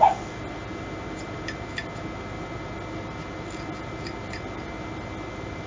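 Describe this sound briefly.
Cotton swab wet with isopropyl alcohol scrubbing the metal contacts of a rotary encoder, a faint scratchy rubbing with a few light clicks.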